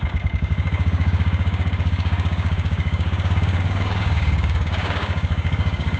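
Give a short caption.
Small motorcycle engine running steadily as the bike rides along a road.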